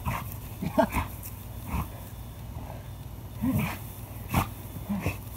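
Puppy giving short growls and grunts in a tug-of-war over a rope, with scuffling in dry grass between them.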